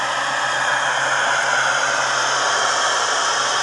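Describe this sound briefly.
Alpha-type Stirling engine running steadily while driving a generator under load, heated by a gas camping-stove burner: a continuous whirring hiss whose pitch drifts slightly.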